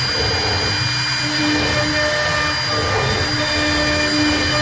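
Homemade CNC router at work, its spindle whining steadily while a V-bit engraves grid lines into the sacrificial board. A lower hum from the axis motors comes and goes as the gantry moves.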